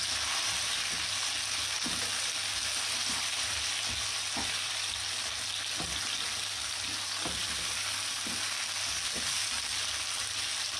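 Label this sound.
frying pan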